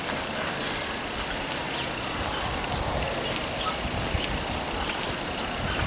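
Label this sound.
ambience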